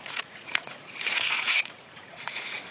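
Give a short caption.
A knife blade scraping and digging into a wet, gravelly clay creek bank, in a run of sharp scrapes and clicks.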